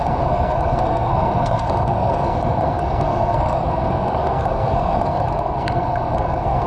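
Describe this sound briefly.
Steady wind and rolling noise picked up by a camera mounted on a road bicycle's handlebars while riding, the tyres running on wet asphalt.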